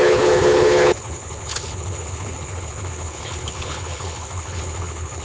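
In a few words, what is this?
outboard motor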